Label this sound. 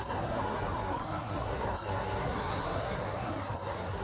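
bird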